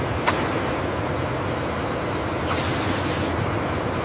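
Steady running noise of factory machinery with a thin high whine, a sharp click about half a second in, and a short burst of air hiss near the middle, like a pneumatic release.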